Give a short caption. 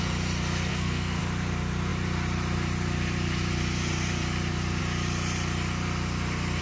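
Pressure washer running steadily: an even engine drone under the hiss of the water jet spraying wet concrete pavers.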